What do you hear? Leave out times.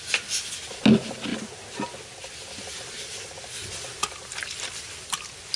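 Paper shop towel rubbing and rustling over a steel knife blade, wiping off pink nail polish with nail polish remover.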